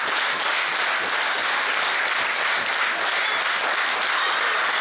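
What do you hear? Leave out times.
Steady applause from a crowd of spectators clapping.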